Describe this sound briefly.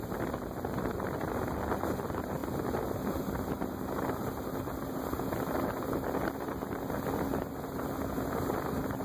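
Boat under way on choppy water: wind buffets the microphone over a steady rush of wind and water, with a faint motor hum underneath.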